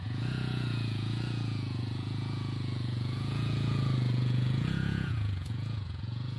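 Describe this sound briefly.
Bajaj Pulsar N160's single-cylinder engine ticking over at low revs.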